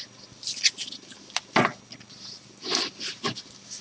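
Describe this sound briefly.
A deck of large, thin oracle cards handled in the hands: soft rustles and slides of card and fingers.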